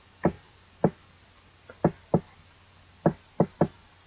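About seven short, sharp clicks at irregular intervals, the kind a computer mouse makes as it is worked to scroll and click through a web page.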